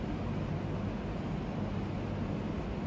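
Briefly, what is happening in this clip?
Steady low roar of water discharging through a dam's open spillway gates, with a steady low hum underneath.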